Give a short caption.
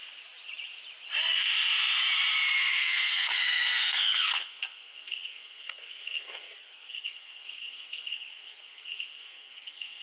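Power drill fastening a metal shelf bracket: two short blips.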